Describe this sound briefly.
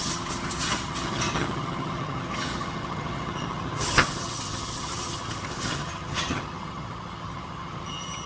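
Rotary dual-head cup filling and sealing machine running: a steady motor hum with irregular sharp clacks and short bursts of air from its pneumatic parts.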